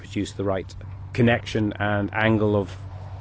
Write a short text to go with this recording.
Field interview with ecohydrologist Andrew Bowden Smith on the Eddleston Water near Peebles. Andrew works for a team who are restoring meanders to a stretch of river which was artificially straightened in the 19th century. This is an experimental project aimed partly at flood mitigation and also to meet the EU's Water Framework Directive. He talks about the challenges of designing a riverbed to emulate the waterflow of a natural river. Google map shows the straight water course, which now has several meanders and looks very different!